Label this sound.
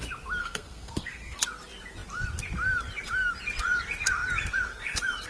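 birds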